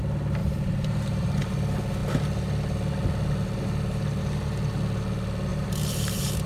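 Outboard motor running steadily at low trolling speed, a low even drone. A faint click comes about two seconds in, and a short hiss near the end.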